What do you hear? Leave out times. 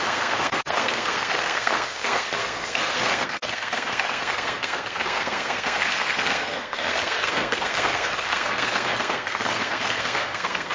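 A long string of firecrackers going off in a dense, continuous rapid crackle.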